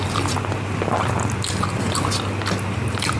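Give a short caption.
A person eating rice and curry close to the microphone: wet chewing and mouth clicks, irregular throughout, over a steady low hum.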